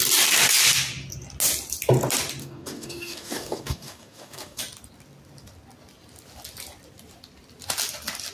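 Hands working packing materials: loud rustling and scratching at a roll of packing tape and a plastic-wrapped cardboard box in two bursts near the start, a quieter spell, then light crinkling and clicking as a foam sheet is pressed against the box.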